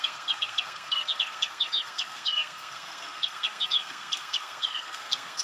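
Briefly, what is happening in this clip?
Javan white-eye (pleci) calling.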